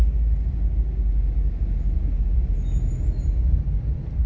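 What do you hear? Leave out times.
Steady low rumble of road and engine noise from a car driving through city streets.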